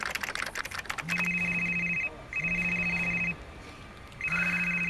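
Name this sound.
phone ringtone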